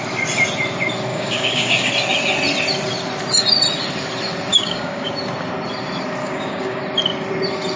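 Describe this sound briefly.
Outdoor ambience of scattered bird chirps over a faint steady hum, with a few sharp clicks.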